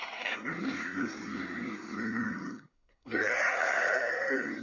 Sound effects > Human sounds and actions
Decided to do some more zombie sounds! Just remember to give me a credit and all is good.